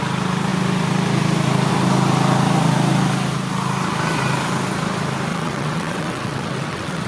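A motor engine running steadily with a low hum, over a broad traffic-like noise; it is loudest about two and a half seconds in, then eases off a little.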